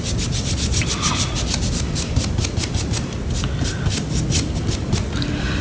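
A nearly dry paintbrush scrubbed quickly back and forth over a wooden block, dry-brushing paint on: faint, even scratchy strokes at about five or six a second, stopping shortly before the end.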